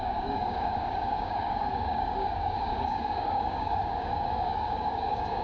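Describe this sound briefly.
Doha Metro train running at speed, heard from inside the car: a steady electric whine over a low rumble of the wheels on the rails.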